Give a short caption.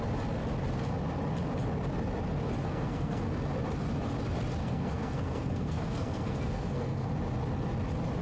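Tram running along the track, heard from on board: a steady rumble of steel wheels on rails with a few short clicks.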